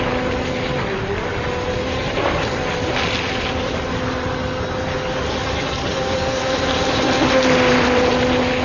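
Brushless electric motor of a radio-controlled Turbo Vee II deep-vee boat running at speed: a steady whine over water and wind hiss, louder as the boat passes close about seven and a half seconds in.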